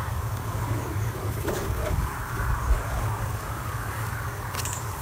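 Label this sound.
reeds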